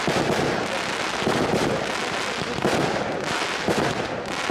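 Fireworks display: aerial shells bursting in quick succession, a dense run of bangs and crackling with stronger bangs standing out every second or so.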